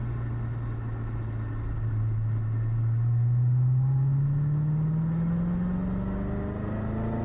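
Corvette Z06's supercharged V8 pulling in third gear, heard from inside the cabin: the engine holds a steady low note at about 2,000 rpm through a slow corner, then from about three and a half seconds in rises smoothly toward 3,500 rpm as the car accelerates hard onto a straight.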